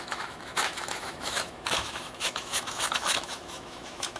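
3D-printed ABS plastic scissors cutting a sheet of printer paper: a run of short, crisp snips and paper crunches, one after another.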